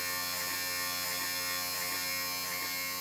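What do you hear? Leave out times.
Mercedes W124 rear window regulator motor running unloaded with its cable pulley removed.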